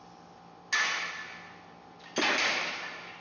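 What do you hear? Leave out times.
A 155 kg barbell loaded with bumper plates clanging against a steel squat rack.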